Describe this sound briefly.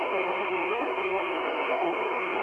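Shortwave static from a Kenwood R-1000 communications receiver tuned to 8.975 MHz: a steady, even hiss with no transmission on the channel. The hiss is thin and narrow, with no deep bass or high treble, as it comes through the receiver's voice filter.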